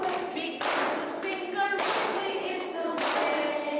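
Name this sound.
hand clapping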